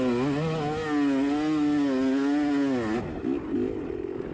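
Yamaha two-stroke dirt bike engine pulling hard up a steep sand hill climb, its pitch wavering with the throttle. About three seconds in the engine note drops and cuts off as the bike comes to a stop near the top, leaving quieter, rough engine and handling noise.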